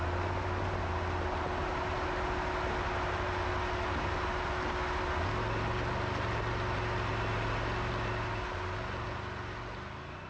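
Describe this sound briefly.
Off-road vehicle engine running under load at changing revs, rising and falling in steps.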